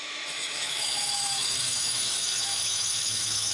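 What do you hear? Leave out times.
Cordless Makita 18V angle grinder with a masonry blade cutting through a firebrick. It makes two long cuts, its pitch wavering as the blade bites, and each cut ends as the grinder winds down.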